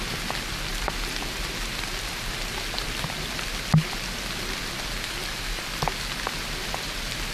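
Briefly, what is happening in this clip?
Steady rain falling through the woods, with scattered sharp ticks of single drops landing close by.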